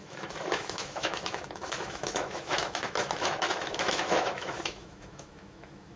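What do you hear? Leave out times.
A sheet of pattern paper crackling and rustling in irregular bursts as hands separate the plotter-cut pattern pieces from it.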